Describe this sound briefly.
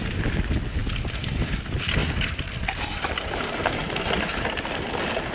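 Mountain bike riding fast down a gravel forest trail: wind buffeting the microphone over the rumble of knobbly tyres on gravel, with frequent short rattles and knocks from the bike over rough ground.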